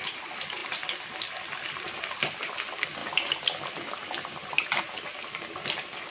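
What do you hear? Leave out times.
Marinated fish pieces frying in hot oil: a steady sizzle with many small crackles and pops, and a few knocks of a slotted metal spatula.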